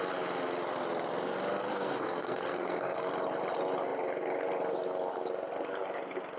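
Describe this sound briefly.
Walk-behind gasoline rotary lawn mower running steadily while it cuts down strawberry foliage with its deck at the highest setting.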